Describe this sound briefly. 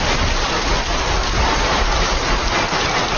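Steady tropical rain falling on broad leaves and sandy ground, a dense even hiss.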